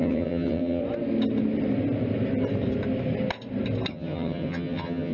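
Engine running steadily at low revs, heard from inside a speedway street stock car, with a few sharp knocks about three to three and a half seconds in.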